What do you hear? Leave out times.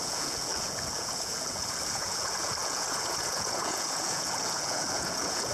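Water rushing and splashing along the hull of a sailboat under way, its bow wave breaking beside the hull.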